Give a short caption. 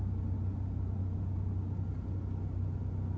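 Cessna 208B Grand Caravan's single Pratt & Whitney PT6A turboprop and propeller at takeoff power, heard from inside the cabin during the takeoff roll. It is a loud, steady low drone.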